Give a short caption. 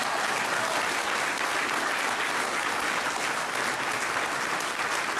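An audience applauding.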